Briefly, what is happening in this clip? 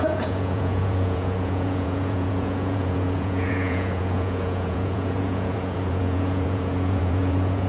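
Metal spatula scraping and clinking against a steel wok while stirring grated coconut.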